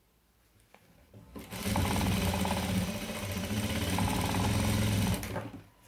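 Electric sewing machine running a seam for about four seconds: it starts about one and a half seconds in, runs at a steady fast stitch, and stops near the end.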